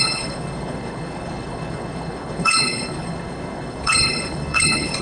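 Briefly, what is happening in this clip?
Chopsticks clinking against a ceramic plate while picking up pieces of pancake. There are five short, ringing clinks.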